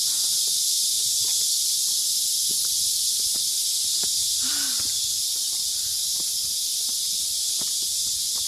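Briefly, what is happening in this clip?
A steady, high-pitched insect chorus droning from the trees, a cicada-like hiss.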